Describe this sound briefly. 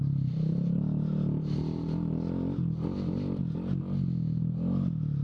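Honda Grom's 125 cc single-cylinder four-stroke engine running as the bike is ridden, its pitch shifting with the throttle, with frequent knocks and scraping from the rough dirt trail.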